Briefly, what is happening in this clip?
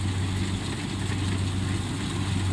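Kubota combine harvester running while cutting rice.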